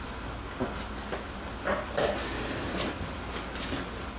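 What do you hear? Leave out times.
Jackabee (Beagle–Jack Russell cross) puppies wrestling in a cardboard box.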